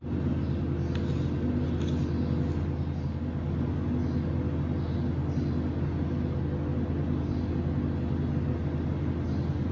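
A steady low machine hum starts abruptly about half a second in and runs on unchanged.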